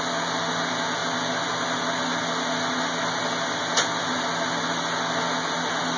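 Steady low hum and hiss of background noise, broken once by a brief click about four seconds in.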